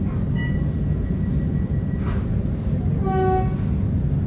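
Steady low rumble inside a stationary High Capacity Metro Train, with a brief chirp about half a second in and a single half-second pitched tone about three seconds in.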